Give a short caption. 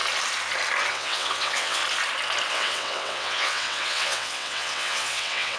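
Sliced pork stir-frying in a hot nonstick wok with the sauce just added: a steady sizzle, with a spatula scraping and tapping in the pan.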